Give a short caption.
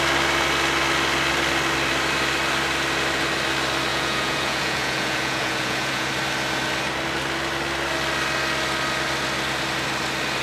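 Kioti CS2210 compact tractor's three-cylinder diesel engine running steadily under load, driving a 48-inch snowblower that is throwing snow, with a whine that comes and goes over the engine note.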